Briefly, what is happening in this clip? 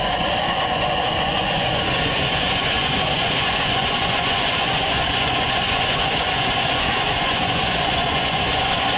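Compressed-air waste-oil burner firing: a steady, continuous roar and hiss of the atomising air and flame.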